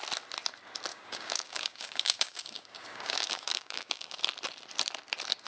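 Clear plastic wrapping crinkling and crackling as a keyless drill chuck is handled in it, in quick irregular crackles.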